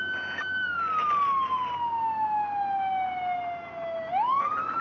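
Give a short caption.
Pierce fire engine's siren on wail: each cycle climbs quickly to a high held note.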